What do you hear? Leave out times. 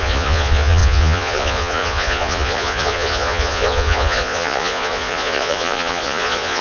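Shallow mountain stream flowing over rocks and stones, a steady rush and trickle of water.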